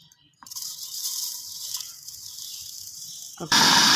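Sugar pouring into a blender jar with a soft hiss. About three and a half seconds in, an electric kitchen blender starts and runs loud and steady, blending strawberries, water and sugar.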